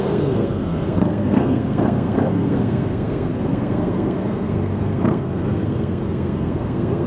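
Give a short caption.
Motorcycle convoy at low speed: engines running together.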